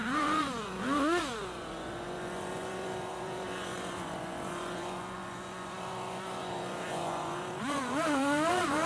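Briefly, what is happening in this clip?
Yanmar SV40 mini excavator's diesel engine working: a steady drone broken many times by short surges whose pitch climbs and falls back, as the machine's speed changes under work.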